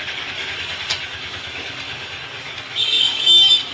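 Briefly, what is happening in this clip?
Plastic clicks and knocks from a Samsung SCX-4321NS laser toner cartridge being pried apart by hand and screwdriver, with two short high squeaks.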